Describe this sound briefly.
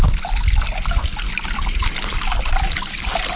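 Water trickling and splashing steadily.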